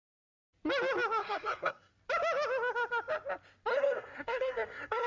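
High-pitched laughter in repeated rising-and-falling bursts, in three runs, starting about half a second in after a silence.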